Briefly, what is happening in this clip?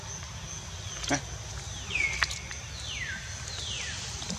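Short high-pitched animal calls, each dropping in pitch.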